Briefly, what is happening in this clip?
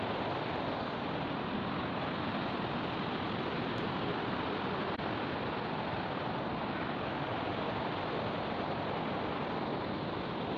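Steady rushing of a fast mountain river flowing over rocks, an even, unbroken sound of water.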